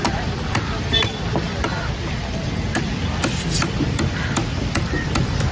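A knife chopping a whole fish into steaks on a wooden log block: a steady series of sharp chops, about two a second, over a low background rumble.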